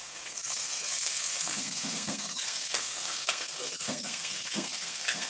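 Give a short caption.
An egg, salami and smoked meat sizzling in oil in a frying pan.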